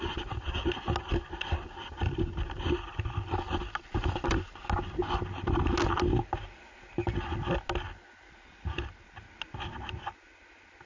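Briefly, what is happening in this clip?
Wind rumble and scraping, knocking handling noise on a camera carried by a tandem paraglider crew during the launch run and takeoff.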